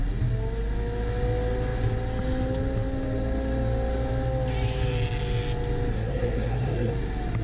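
Cat 914G wheel loader's diesel engine running steadily under load, heard from inside the cab as the machine drives with a full bucket of snow. A whine in the drive rises slightly and then falls again near the end, and there is a short hiss about four and a half seconds in.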